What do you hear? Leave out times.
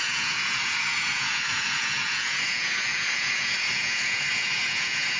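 Oxy-fuel brazing torch burning with a steady hissing flame, played on the copper pipe of a refrigerator compressor.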